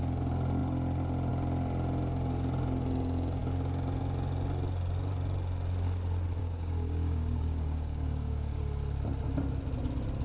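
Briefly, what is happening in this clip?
BMW R1200GS boxer-twin engine running steadily at low revs as the motorcycle cruises.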